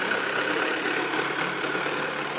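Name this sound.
telehandler engine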